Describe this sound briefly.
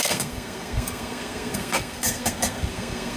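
Kitchen clatter.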